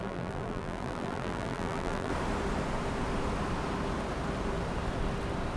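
Steady road-traffic noise with a faint steady hum, growing louder from about two seconds in as a vehicle goes by.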